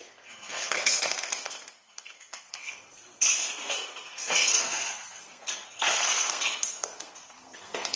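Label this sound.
yut sticks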